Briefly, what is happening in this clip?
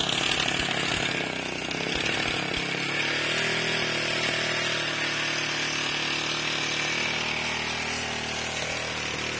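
Small engine running steadily under a modified GEET fuel-processor rig.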